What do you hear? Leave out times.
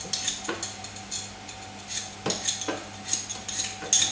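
Tap water running and splashing into a plastic washing-up bowl as potatoes are scrubbed by hand, with a couple of dull thumps.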